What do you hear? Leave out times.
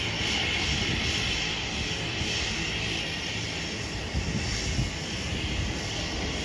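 Cessna 208 Caravan's single turboprop engine and propeller running steadily at taxi power as the plane taxis close by.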